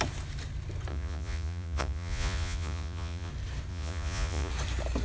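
Steady low background hum with a few light clicks and handling noises, one sharper click about two seconds in.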